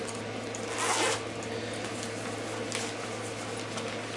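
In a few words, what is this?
zipper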